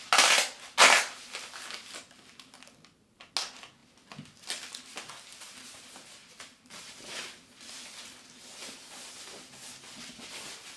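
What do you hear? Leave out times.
Packing wrap being crinkled and pulled off a model jet's tail part.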